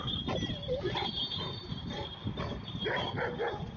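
Kangal shepherd dogs barking in short bursts, with a quick run of barks about three seconds in.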